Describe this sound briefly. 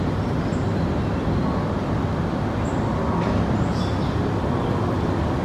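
Steady distant city traffic rumble, with scattered short, high bird chirps over it.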